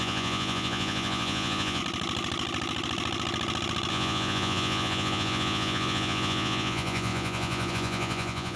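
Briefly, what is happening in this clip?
Old Petter diesel engine running steadily with an even beat, driving an irrigation water pump.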